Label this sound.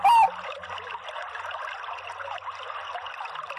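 zebra dove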